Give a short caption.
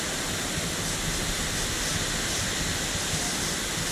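Steady rushing roar of a tall waterfall.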